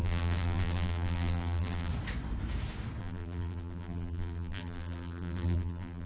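Cabin noise of a Mercedes-Benz eCitaro G battery-electric articulated bus on the move: a low road and tyre rumble with no engine note. The rumble fades over the first few seconds to a quieter hum, with a few faint clicks.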